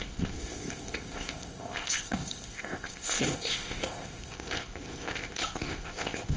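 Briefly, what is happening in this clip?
Close-miked eating: wet chewing of a mouthful of mutton curry, rice and naan, with scattered sharp crunchy clicks.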